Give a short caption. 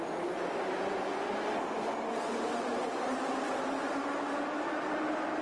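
Metro train pulling out of the station.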